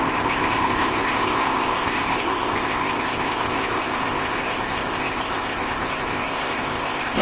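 Thread-feeding machine running steadily: an even mechanical hum with a steady high tone over it, as thread runs off a spool through its wire guides.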